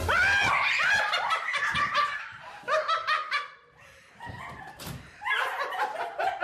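A girl's high-pitched laughter in quick repeated bursts, breaking out suddenly just after the start, dying down around the middle, and starting again near the end.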